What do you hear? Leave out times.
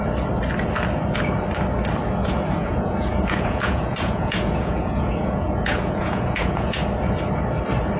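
Tarot deck being shuffled by hand: irregular soft clicks and slaps of the cards, over a faint steady hum.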